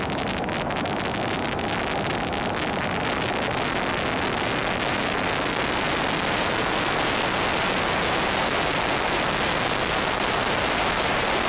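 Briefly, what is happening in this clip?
Heavy wind rush on the microphone of a camera riding on a Honda Deauville NT650V motorcycle, with little else to be heard.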